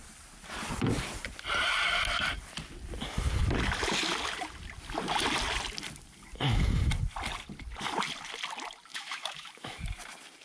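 Knocks, gear handling and water sloshing around a fishing kayak, in irregular surges, with one sharp knock about a second in that is the loudest sound.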